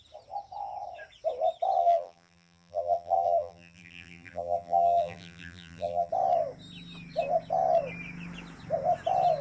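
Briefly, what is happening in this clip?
Spotted dove cooing over and over.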